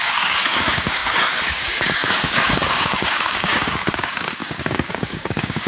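Skis sliding over packed snow while being towed up a drag-lift track: a steady scraping hiss with dense, irregular crackling clicks.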